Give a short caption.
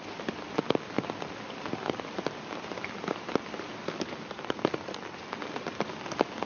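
Steady rain falling on standing floodwater, a constant hiss dotted with many small drop ticks and splashes.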